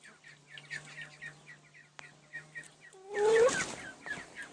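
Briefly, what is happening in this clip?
Chickens in a flock clucking, in stretches of soft, rapid clucks.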